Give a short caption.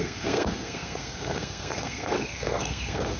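Fingertips rubbing and brushing close to the microphone in soft, uneven strokes.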